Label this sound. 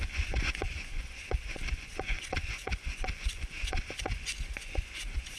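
running footsteps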